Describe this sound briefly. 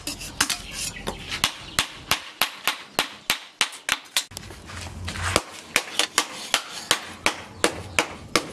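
Hand hammer striking a steel knife blade cut from a tractor disc on a small steel post anvil.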